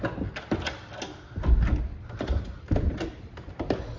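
A door knob and wooden double doors being handled: scattered clicks and rattles, with a few dull knocks.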